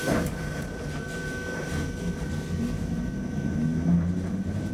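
Inside an A30B tram pulling away from a stop: a knock just after the start, then a low running rumble with the traction motors' hum rising in pitch as it picks up speed, over a steady high electrical whine.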